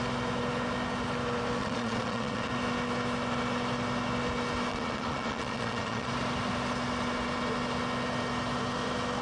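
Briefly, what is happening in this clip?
Boom truck's engine running steadily, with a steady whine over it, as the crane winch hauls the tower upright.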